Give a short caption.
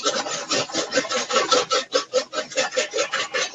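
A wire whisk beating hollandaise in a metal bowl.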